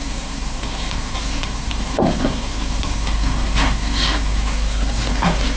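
Glass conical flask set down on a wooden tabletop, one solid knock about two seconds in, with a few faint light clicks and ticks around it.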